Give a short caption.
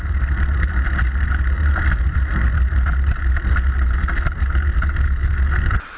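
Heavy low wind rumble and wheel noise from a bicycle ridden on a wet road, picked up by a camera mounted low beside the rear wheel.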